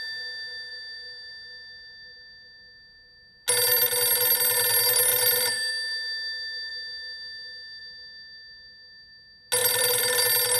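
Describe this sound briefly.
Old rotary-dial desk telephone's bell ringing.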